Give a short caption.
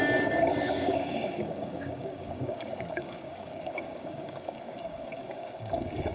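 Muffled underwater sound of a scuba diver breathing out.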